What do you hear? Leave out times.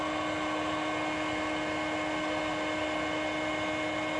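Electric heat gun running steadily, its fan blowing hot air with a steady whine. It is heating a PVC sheet to soften it for bending.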